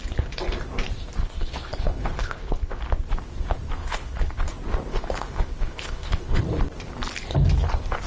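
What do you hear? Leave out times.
Close-miked chewing and biting of soft boiled eggs in masala gravy, with irregular wet mouth clicks throughout.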